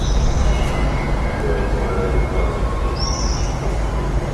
from/behind window, Mladinska, Maribor, Slovenia - tinwhistler and pigeons